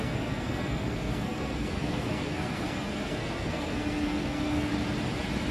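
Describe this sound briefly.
Steady, loud, low rumbling noise with a faint hum running through it: the background noise on a container ship's deck.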